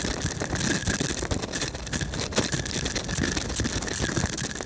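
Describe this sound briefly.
Clothing fabric rubbing and brushing against the camera's microphone as the wearer moves: a dense, irregular rustling and crackling.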